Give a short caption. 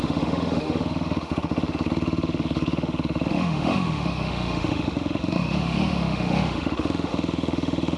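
Yamaha motocross bike's engine being ridden hard around a dirt track, revving up and down, its pitch rising and falling again and again with throttle and gear changes.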